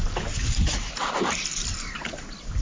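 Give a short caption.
Water splashing at the surface as a hooked bass thrashes near the boat.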